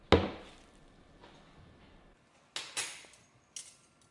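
Dishes and utensils knocking and clinking: one sharp knock just after the start, then a few lighter clinks near the end.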